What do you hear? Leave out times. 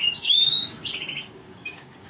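Caged domestic canaries chirping: short, high, separate chirps and call notes, many dropping in pitch, repeated with brief gaps throughout.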